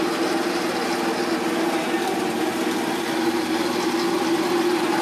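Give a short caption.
An engine running steadily at idle, with an even hum that does not change.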